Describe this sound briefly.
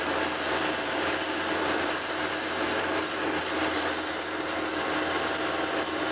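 Metal lathe running with an insert tool cutting into the face of a spinning cast iron Durabar disc: a steady scraping cut with a high hiss over the hum of the machine.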